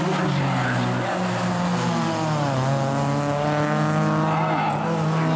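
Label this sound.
car engine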